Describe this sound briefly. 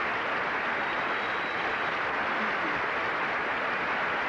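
Large theatre audience applauding steadily and without a break: a long ovation.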